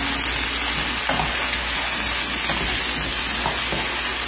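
Chopped cabbage, onion and jalapeño sizzling in bacon grease in a pot while a spoon stirs them, with a sharp click of the spoon against the pot about a second in.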